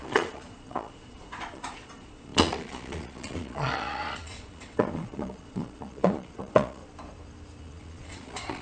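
Irregular metallic clinks and knocks of parts and tools being handled in an air-cooled VW engine bay during reassembly, with a short scrape about three and a half seconds in. The engine is not running.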